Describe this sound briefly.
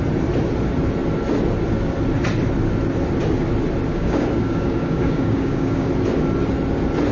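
Lavash bakery machinery, the dough sheeter and conveyor oven, running with a steady drone and hum.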